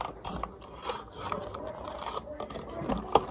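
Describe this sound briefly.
Plastic toy playset pieces being handled and fitted together: scattered small clicks, taps and scrapes.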